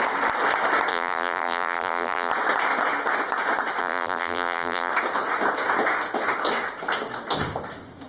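Audience applauding with dense hand-clapping, thinning out and dying away near the end.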